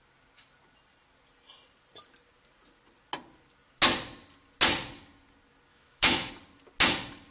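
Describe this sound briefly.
Four hard hammer blows on the steel front suspension at the ball joint, in two quick pairs, each ringing briefly; the blows are struck to make the joint lift and work loose. A metallic clink of a tool and a few light knocks come before them.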